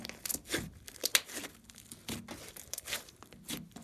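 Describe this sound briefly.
Pink fluffy slime being stretched, folded and squeezed by hand.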